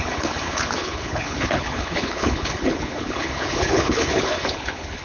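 Off-road 4x4 vehicle crawling over a rocky trail: a steady low engine and drivetrain rumble with several sharp knocks and clunks scattered through it.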